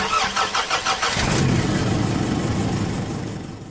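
A car engine being started: the starter cranks in quick even pulses for about a second and a half, then the engine catches and runs. It fades out near the end.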